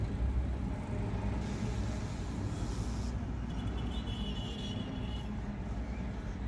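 Heavy trucks passing on a road, their diesel engines rumbling steadily. There is a brief hiss about one and a half seconds in and a high squeal about three and a half seconds in, lasting a little over a second.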